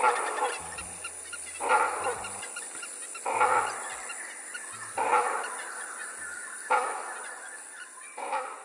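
A honking, goose-like call repeated about every second and a half over low bass notes, fading out near the end.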